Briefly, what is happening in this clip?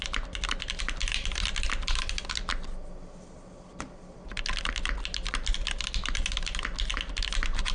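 Typing on a Typemaster 180 mechanical keyboard with a brass plate, lubed and filmed Alpaca V2 linear switches, Durock V2 stabilizers and GMK keycaps. Fast runs of key strikes come in bursts, with brief pauses between them.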